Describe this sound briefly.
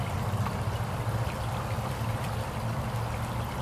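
Steady sound of running water, like a small stream trickling, unchanging throughout, with a few faint high chirps now and then.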